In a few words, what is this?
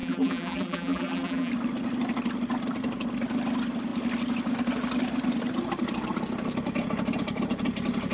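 outboard motor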